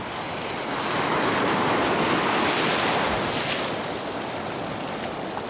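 Ocean surf: a wave breaks and washes in around the legs, a hiss of white water that swells about a second in, is loudest between two and three seconds, then fades away.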